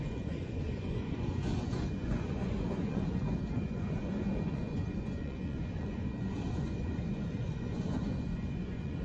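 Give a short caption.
Union Pacific coal train's cars rolling past a grade crossing: a steady loud rumble and clatter of steel wheels on the rails, with a steady high-pitched tone running through it.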